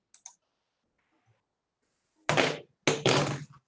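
Two faint clicks, then two loud rustling bursts of about half a second each: handling noise from a wired earphone headset's inline microphone being touched and moved.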